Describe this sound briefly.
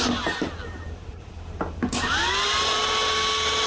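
Heat gun blower whining as it spins down.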